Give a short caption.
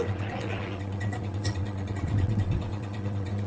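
Pot of spiced water heating toward the boil.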